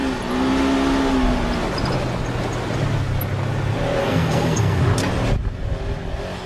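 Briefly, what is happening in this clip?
Side-by-side UTV engine running at high, steady revs under throttle.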